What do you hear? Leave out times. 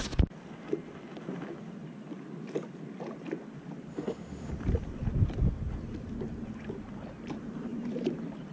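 Small waves lapping against a fishing boat's hull, with scattered small ticks and soft thumps.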